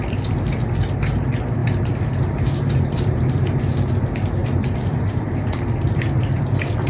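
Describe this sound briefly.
Scottish Fold and Scottish Straight kittens and adult cats eating from a shared plate, slurping: a steady stream of quick wet smacking and lapping clicks.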